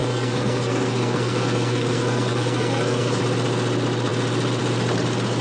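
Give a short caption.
Light aircraft's piston engine and propeller droning steadily in flight.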